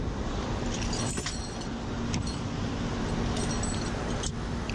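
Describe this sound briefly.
Vehicle engine idling with a steady low rumble, overlaid with many light metallic clinks and rattles.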